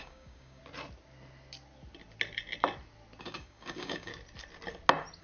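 Knife and fork scraping and clinking against a plate as food is cut. The clicks and scrapes come thicker from about halfway through, with the sharpest strike near the end.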